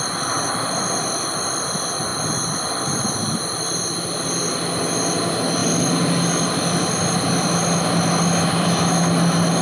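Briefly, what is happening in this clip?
Boeing 737-800's jet engines running as the airliner taxis and turns onto the runway: a steady engine noise with a low drone.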